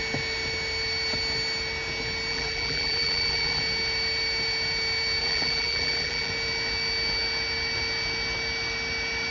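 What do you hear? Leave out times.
Small electric air pump running steadily with a constant whining hum as it inflates an inflatable pool.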